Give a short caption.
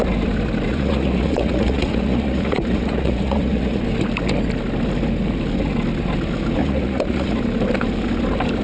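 Nissan Patrol 4x4 crawling over a rocky track.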